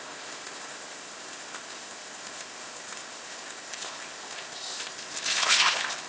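Steady patter of light rain with scattered drips. About five seconds in, a hiss of about a second, the loudest thing here, as the fly line tears off the water's surface and swishes into a cast.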